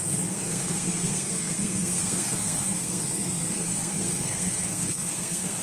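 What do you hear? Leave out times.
Steady running noise of a popcorn production line's machinery: electric motors, fans and an inclined cleated conveyor working together, with a constant high whine over a low hum and a few faint ticks.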